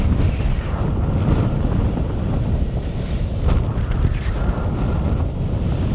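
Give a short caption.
Wind buffeting a GoPro Hero 7 microphone during a downhill ski run at about 20 km/h: a steady, heavy rumble, broken by irregular scraping hiss from the skis on groomed snow.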